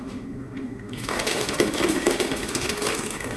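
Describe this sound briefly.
Water pouring in a steady stream into a stainless steel pot of lentils and rice.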